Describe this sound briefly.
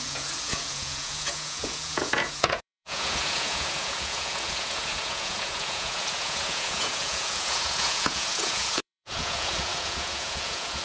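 Chopped tomatoes, green chillies and garlic sizzling steadily in hot oil in a metal kadai.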